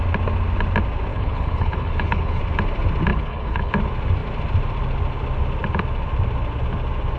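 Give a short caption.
Motorcycle engine running, heard from on the bike: a low steady hum under road hiss, with scattered light clicks and taps.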